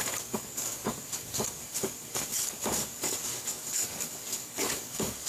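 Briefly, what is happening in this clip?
Paintbrush dabbing paint onto a papier-mâché volcano: soft, irregular taps.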